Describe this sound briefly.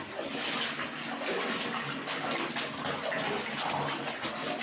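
Soapy water sloshing and splashing in a plastic basin as a load of laundry is trodden underfoot and worked by hand, with continual irregular splashes and squelches of wet cloth.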